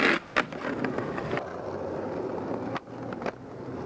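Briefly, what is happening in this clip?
Skateboard wheels rolling over pavement, with several sharp clacks of the board popping and landing.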